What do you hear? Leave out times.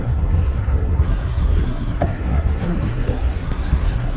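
Wind buffeting the microphone of a camera riding along on a moving road bike, a steady low rumble with a few short clicks.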